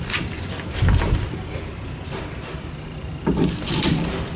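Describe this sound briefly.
Caliper windback tool being turned by hand to screw a rear brake caliper piston back into its bore: scattered metal clicks and scrapes in a few short clusters.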